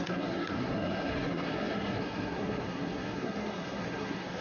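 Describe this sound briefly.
A gravel-bed mountain stream flowing, a steady rush of water.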